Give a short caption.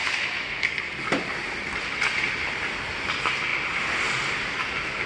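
Ice hockey play: skate blades scraping and carving the ice with a steady hiss, broken by several sharp clacks of sticks striking the puck and the puck hitting the boards.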